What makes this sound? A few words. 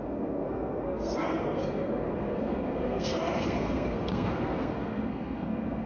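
room noise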